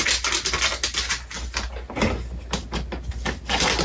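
Irregular clicks, taps and rustles of handling on a tabletop as a bag of paydirt is moved aside.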